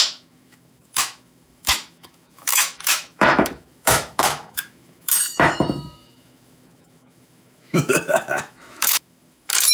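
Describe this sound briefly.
Rifle bolts and actions worked by hand, giving a run of sharp metal clicks and clacks as empty en-bloc clips drop or spring out of the magazines.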